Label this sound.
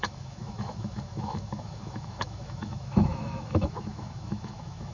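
monkey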